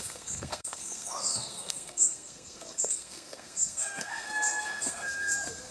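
A rooster crows once, a long call in the second half, over footsteps on a gravel lane and small birds chirping.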